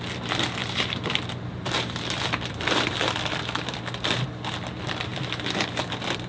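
Plastic fish bags crinkling irregularly as a water-filled bag is handled and its top twisted closed.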